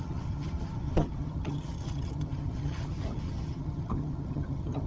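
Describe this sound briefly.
Low rumbling wind and water noise around a small anchored fishing boat.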